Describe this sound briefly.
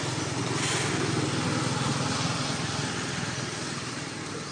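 A motor vehicle passing.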